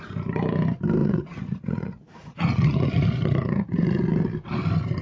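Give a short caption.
A big cat roaring and growling in a run of repeated, throaty low calls.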